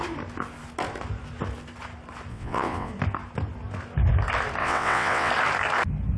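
Tennis rally: a ball struck back and forth by racquets, a sharp pop every half second to second, then a loud thud and a burst of crowd applause that cuts off suddenly.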